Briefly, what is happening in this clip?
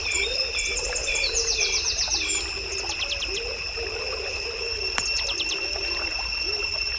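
Birds chirping in short repeated bursts over a steady high-pitched whine.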